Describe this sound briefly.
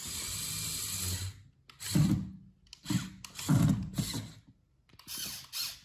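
Small Lego Technic electric motors whining through plastic gears as the climbing car drives its wheels, in short stretches that start and stop abruptly.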